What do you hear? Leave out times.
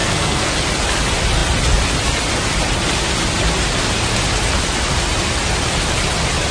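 Steady rain sound, an even hiss with no break or change, serving as the masking track of a subliminal recording.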